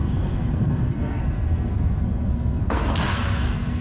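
Two sharp tennis ball impacts a fraction of a second apart, about three seconds in, echoing in a large indoor hall, over a steady low hum.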